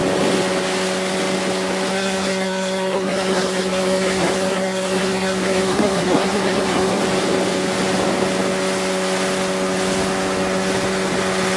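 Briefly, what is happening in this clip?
Outboard motor of an inflatable boat running at a steady speed, heard from aboard: a loud, even drone over wind and water noise.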